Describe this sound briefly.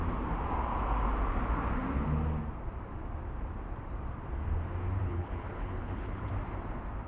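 Road traffic.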